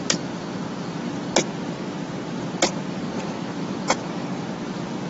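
Four faint computer mouse clicks, evenly spaced a little over a second apart.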